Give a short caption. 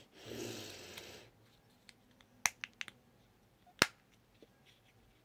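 Sharp plastic clicks from an Opel flip-key remote shell being handled and pressed: about nine separate clicks.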